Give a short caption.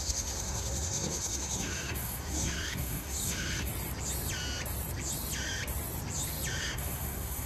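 Insects calling: a faint steady high trill.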